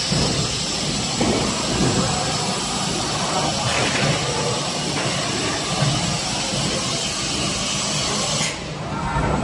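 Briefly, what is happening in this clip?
Factory packing-line machinery with short knocks and clatter.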